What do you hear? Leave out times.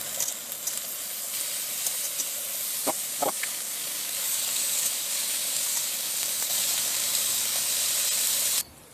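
Zucchini slices sizzling on a hot, lightly oiled ridged grill pan as they are laid down one after another with metal tongs, with a few light clicks and taps of the tongs.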